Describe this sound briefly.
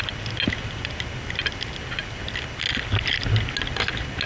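Underwater audio from a GoPro on a diver propulsion scooter: a faint steady low hum of the scooter's motor.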